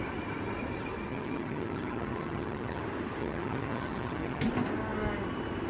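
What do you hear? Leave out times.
Steady loud rumbling background noise.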